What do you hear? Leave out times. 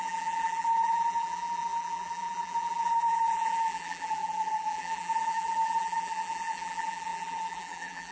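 Small three-phase induction motor running on a single-phase supply through a phase-control speed regulator, giving a steady high-pitched whine that wavers slightly in pitch.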